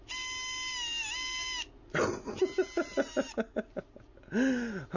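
A brushless ESC sounds its start-up tone through a small TP Power 2030 brushless motor: a steady high beep lasting about a second and a half, which dips in pitch briefly. After it comes a quick run of short yips and then two barks from a dog.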